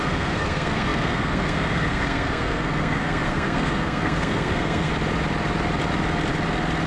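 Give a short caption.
1937 Matchless Model X side-valve V-twin motorcycle engine running steadily at an even pitch.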